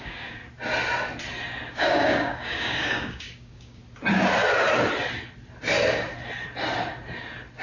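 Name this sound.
breathing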